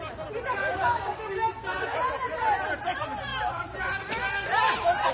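Several people talking over one another, overlapping voices that grow louder near the end.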